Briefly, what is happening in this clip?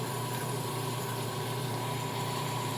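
Electric food processor motor running steadily while chopping a load of vegetables.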